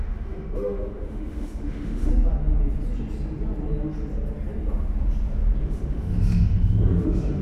Montereau-Fault-Yonne, France - Montereau station
People discussing with their phone in the Montereau station. Bla-bla-blaaa blablabla...